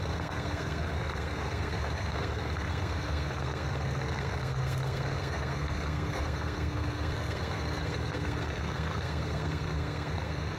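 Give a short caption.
Steady rain falling and pattering, an even hiss with a few faint drop ticks, over a low steady hum.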